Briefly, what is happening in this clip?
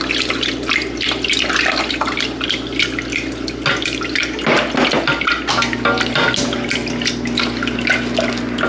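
A whisk clicking and scraping against a saucepan as milk is added a little at a time to a butter-and-flour roux and whisked in, over a steady low hum.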